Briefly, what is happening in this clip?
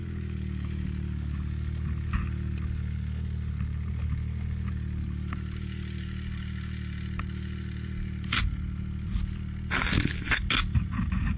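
Small engine of a snow vehicle pulling through deep powder, its note dipping and recovering a couple of times.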